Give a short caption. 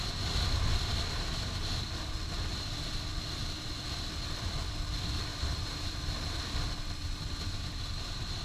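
Heavy wind noise buffeting the microphone of an Aprilia RS4 125 at speed, over the bike's single-cylinder four-stroke engine running.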